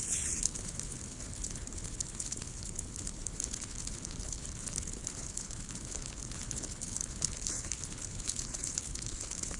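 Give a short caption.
Leaf-litter ground fire of a controlled burn crackling steadily, a dense patter of small pops over a steady hiss.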